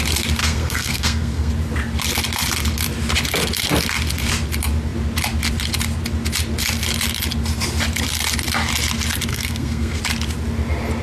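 Tumbled sugilite stones clicking and rattling against one another as fingers stir them around in a small cardboard box, with some rustling of the box, in irregular clusters of short clicks.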